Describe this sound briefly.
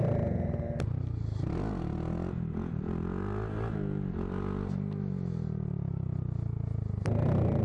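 Honda Grom MSX125's single-cylinder engine through a cheap aftermarket dual-outlet full exhaust, revving up and down as the bike rides past and around; the pitch rises and falls again and again.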